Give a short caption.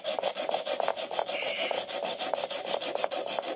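Hand hacksaw cutting through a green-coated metal tube.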